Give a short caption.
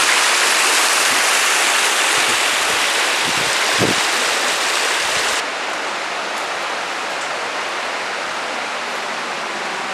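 Rushing stream water, a steady, even rush.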